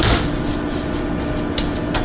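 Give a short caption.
Hands shaping sourdough dough on a bamboo cutting board: faint taps and rubbing.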